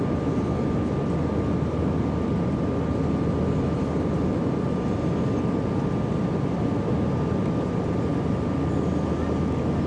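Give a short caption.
Steady engine and airflow roar inside the cabin of an Airbus A320-family jet climbing out after takeoff, heard from a window seat over the wing, with a thin steady high tone running through it.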